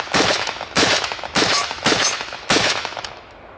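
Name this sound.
rifle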